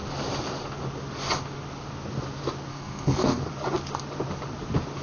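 Cardboard box and packaging handled around a heavy PC case: scattered scrapes, rustles and knocks, the loudest a little past two and a half seconds in, over a steady low hum.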